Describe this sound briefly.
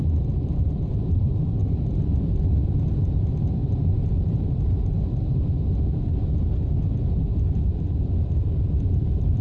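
Jet airliner cabin noise heard from inside the cabin: a loud, steady low rumble of the engines and airframe.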